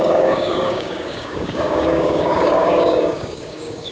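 A car engine running hard under acceleration in two spells, the second longer, with the exhaust note holding steady. Short high bird chirps come in near the end.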